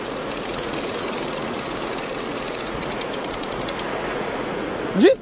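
A fishing reel's clicker ticks rapidly for about four seconds as line is pulled off it by a bait being run out, over a steady wash of surf. A short vocal sound comes near the end.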